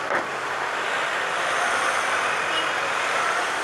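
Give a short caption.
City street traffic noise: cars and scooters running in slow, stop-start traffic.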